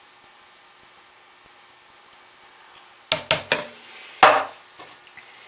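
Handling knocks from a plastic pouring pitcher after pouring soap batter. Three quick light knocks come about three seconds in, then one louder knock with a short ring about a second later, as the emptied pitcher is moved away from the stainless steel pot and set down. The pour itself makes no sound.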